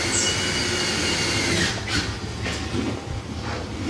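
Workshop noise: a power tool running with a faint steady whine, with a few knocks and clatter around it.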